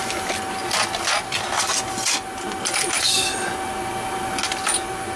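Irregular light clicks and knocks of small hard objects being handled on a workbench: hands moving small tools and plastic parts of an opened computer mouse. A short rattling scrape comes a little past the middle, and a faint steady whine runs underneath.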